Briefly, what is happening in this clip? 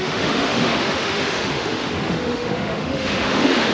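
Ocean surf.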